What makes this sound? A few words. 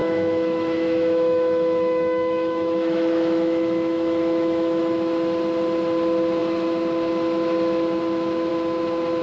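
power tool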